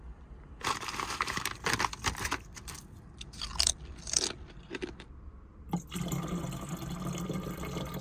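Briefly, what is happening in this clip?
A person eating hot noodle soup: short bursts of chewing and slurping.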